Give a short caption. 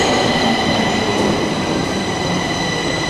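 Stockholm metro train arriving at an underground platform. The noise of the train builds as it comes in, with steady high-pitched squeals from the wheels. A motor whine falls in pitch as it brakes to a stop. A short hiss of air follows.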